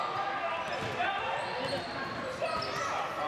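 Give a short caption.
Basketballs bouncing on a hardwood gym floor, with short knocks scattered throughout, amid many players' overlapping chatter, echoing in a large gym hall.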